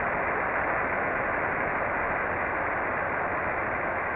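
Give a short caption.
Steady hiss and static of a radio voice channel, thin and cut off above the voice range, with no words over it.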